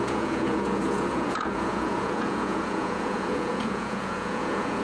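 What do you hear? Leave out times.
A high-pressure drain jetter runs steadily, driving water through its hose and turbo drill nozzle to clear a blocked house rainwater pipe.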